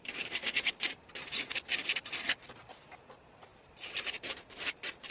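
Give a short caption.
Coping saw cutting through the plastic shell of a Sphero 2.0 robot ball along its seam, in quick back-and-forth strokes.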